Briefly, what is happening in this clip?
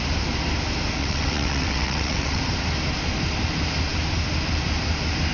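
Rubber-tyred NS-93 metro train running at speed between stations, heard from inside the car.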